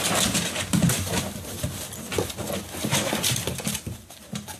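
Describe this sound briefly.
Five-week-old bully puppies scrambling through shredded paper in a plastic kiddie pool, a steady rustling and crackling of paper with scratching and pawing.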